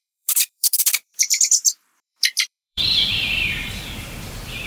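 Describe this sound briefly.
Bird calls.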